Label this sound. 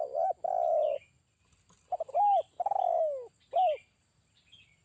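dove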